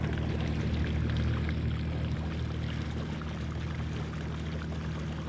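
A 40 hp outboard motor running steadily at trolling speed, a low even hum, with water rushing and splashing along the hull.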